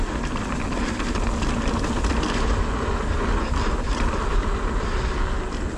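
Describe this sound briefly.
Mountain bike riding fast down a dirt trail: tyres rolling over dirt and the bike rattling with many small clicks over bumps, under a steady low wind rumble on the camera microphone.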